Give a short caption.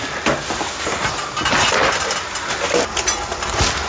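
Footsteps and handling of gear: a few scattered scuffs and rustles with quiet between them.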